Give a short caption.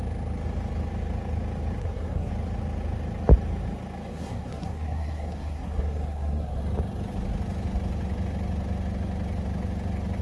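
A motor idling with a steady, unchanging hum.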